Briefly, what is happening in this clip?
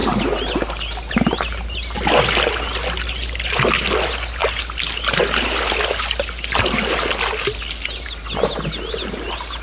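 River water splashing and sloshing in irregular strokes as a bamboo boat is paddled and poled along, with water trickling over the bamboo deck.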